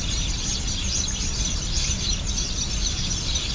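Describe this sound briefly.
Outdoor ambience.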